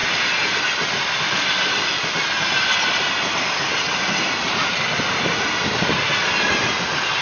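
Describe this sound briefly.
EP20 electric locomotive hauling a passenger train passes at speed.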